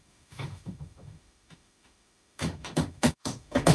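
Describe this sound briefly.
Clear plastic drop-front shoebox doors being swung open and shut and shoes set down inside: irregular clusters of plastic clacks and knocks.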